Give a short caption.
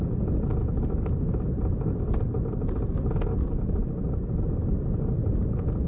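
Motor vehicle driving along a road: a steady low engine-and-road rumble with many small knocks and rattles scattered through it.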